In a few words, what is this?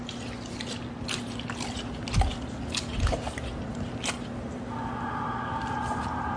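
dog chewing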